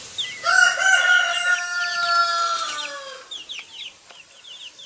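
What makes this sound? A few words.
chicken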